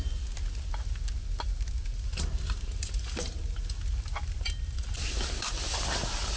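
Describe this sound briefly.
Cooking on a stove: irregular sharp clicks and crackles with a light sizzle, over a steady low rumble, while a pot of soup heats up.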